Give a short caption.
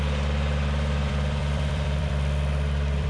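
Skid steer engine running loud and steady at a constant speed.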